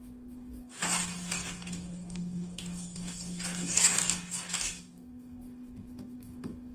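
Parchment baking paper rustling and crinkling under hands as a round of filled dough is pressed flat on it, loudest about half a second in and again around three and a half seconds in, then stopping. A faint steady hum underneath.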